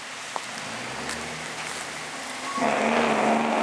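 Tractor-trailer milk truck's engine brake (Jake brake) cutting in about three seconds in: a loud, steady, rapid rattle over a low drone, which the uploader thinks sounds straight-piped. Before it, a steady hiss.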